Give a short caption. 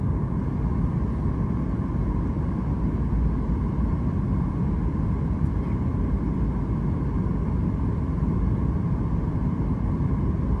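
Steady cabin noise inside a Boeing 737 MAX 8 in flight: an even, loud rumble of the CFM LEAP-1B engines and the air rushing past the fuselage, with a faint steady whine above it.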